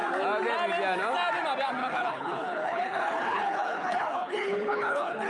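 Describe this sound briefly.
Crowd of spectators chattering: many voices talking over one another at once, at a steady level.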